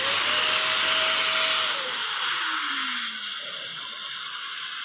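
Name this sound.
balloon pump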